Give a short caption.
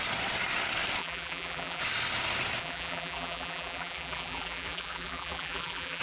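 Water from a hose spraying and splattering onto plastic-wrapped oyster mushroom baglogs: a steady spraying noise that swells louder a couple of times.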